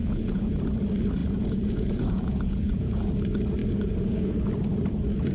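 Steady low rumble of a moving ride along a crushed-gravel trail: wind on the microphone and tyres rolling over the stone, with faint small crunches scattered through it.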